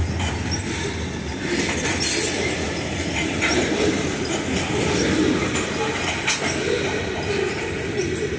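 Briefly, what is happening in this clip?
Covered grain hopper cars of a freight train rolling steadily past: a continuous rumble of steel wheels on the rails, broken by scattered clacks as the wheelsets cross rail joints.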